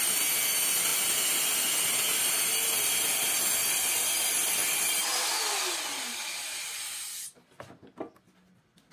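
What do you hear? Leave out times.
Handheld electric circular saw cutting through a white board panel.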